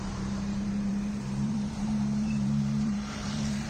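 A steady low engine hum, held at an even pitch throughout.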